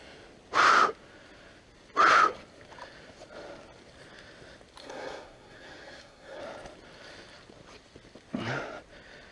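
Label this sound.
gunshot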